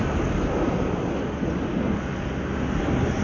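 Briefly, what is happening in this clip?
Wind buffeting an outdoor microphone: a loud, uneven low rumble over general open-air ambience.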